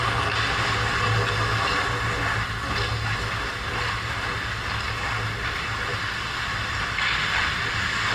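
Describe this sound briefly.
Ice hockey play on a rink: skates scraping on the ice.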